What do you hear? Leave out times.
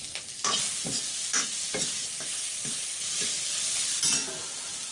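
Food sizzling in a hot iron kadai over a wood fire, with occasional sharp clicks and knocks.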